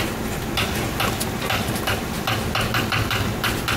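Dry-erase marker writing on a whiteboard: a faint, irregular run of light taps and scrapes as the tip strikes and drags across the board.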